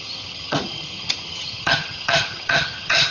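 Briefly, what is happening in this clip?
Wooden club pounding split-bamboo fence stakes into the ground.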